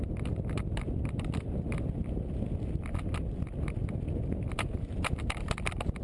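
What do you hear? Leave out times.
Mountain bike ride down a loose gravel singletrack.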